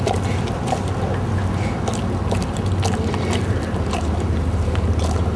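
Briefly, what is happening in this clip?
English Mastiff chewing and biting a raw pork butt, with irregular crunching and tearing clicks.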